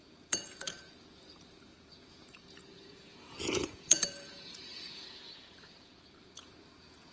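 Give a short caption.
Metal spoon clinking against a soup bowl while eating: a handful of sharp clinks.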